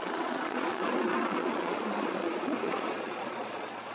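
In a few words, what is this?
vehicle engine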